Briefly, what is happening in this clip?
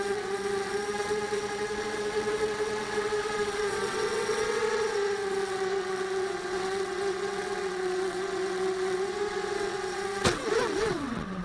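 Electric motor and propeller of an FPV model aircraft whining steadily, heard through the onboard camera, the pitch shifting slightly with the throttle.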